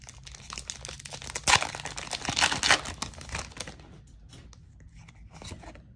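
Foil wrapper of a Pokémon trading card booster pack being torn open and crinkled for about four seconds, with a few louder rips. Then quieter light taps and rustles as the cards are slid out and handled.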